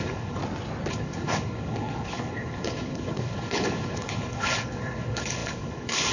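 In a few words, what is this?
rifle drill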